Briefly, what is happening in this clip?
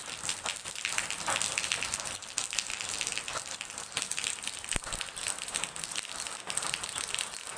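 Steady rain falling, a continuous pattering of drops on wet ground and surfaces.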